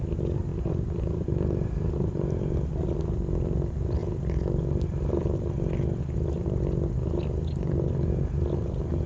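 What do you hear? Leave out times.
Mother cat purring steadily while licking her newborn kitten clean just after giving birth, with soft repeated licking sounds over the purr.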